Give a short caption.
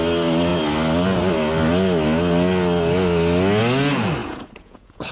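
Enduro dirt bike engine running under constantly worked throttle.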